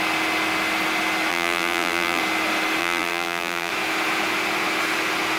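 Steady mechanical hum and hiss, with a low steady tone and a thin higher whine held unchanged throughout.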